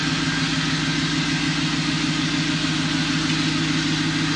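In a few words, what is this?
car engine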